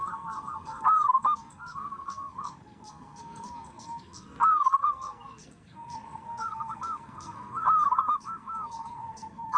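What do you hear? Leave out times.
Zebra dove (perkutut) cooing.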